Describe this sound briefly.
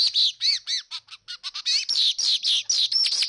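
Male manyar kepala emas (golden-headed weaver) singing in three bouts. Each bout is a rapid high chatter of trills that ends in a long hissing buzz, with a few short single chirps in the pauses between.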